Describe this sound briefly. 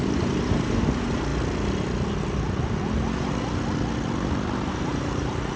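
Small motorcycle engine running under way, its note rising and falling several times with the throttle, over steady wind and road noise.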